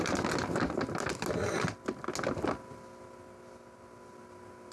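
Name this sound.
bag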